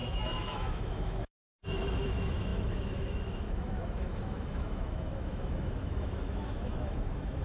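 Busy street ambience: a steady low rumble of road traffic with voices in the background. The sound drops out to silence briefly about one and a half seconds in.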